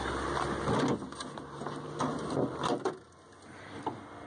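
A handful of sharp knocks and thumps spread over a few seconds, over a low steady hum that drops away about three seconds in.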